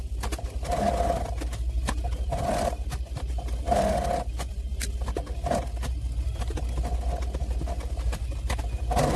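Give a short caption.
Sewing machine work and fabric handling, sped up fourfold: a garbled run of quick clicks and short whirring bursts.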